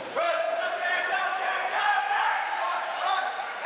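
Raised voices yelling loudly and continuously from about half a second in, briefly breaking just before the end, typical of spectators shouting encouragement at a lifter during a bench press attempt.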